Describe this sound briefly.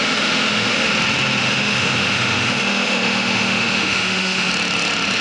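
Motorcycle engine running at road speed, its pitch rising and falling with the throttle through the bends, over a steady rush of wind noise.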